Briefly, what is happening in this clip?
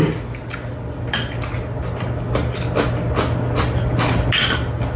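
Steel chopsticks and spoons clinking against stainless and ceramic bowls while eating, in scattered irregular clicks.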